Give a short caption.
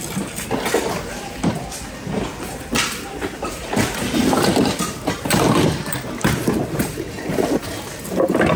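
Hands rummaging through a bin of mixed secondhand goods: irregular knocks, clatters and rustling as items are moved, over indistinct voices.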